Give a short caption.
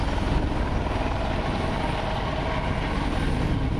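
Eurocopter EC120 Colibri helicopter coming in and hovering low over the pad to land: steady, close rotor and turbine noise with no break.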